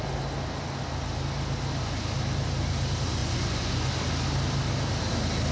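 Steady low rumble of diesel freight locomotives, growing slightly louder: a lashup idling close by while an oncoming freight train led by GE AC45CCTE and EMD SD70M units draws near.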